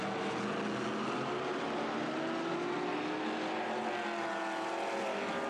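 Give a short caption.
Demo race cars' engines running hard down the straight, their pitch rising and falling as the drivers accelerate and lift.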